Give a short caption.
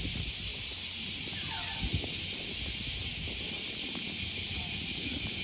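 A steady, high-pitched hissing drone of cicadas in summer, with low rumbling and a few soft thumps underneath.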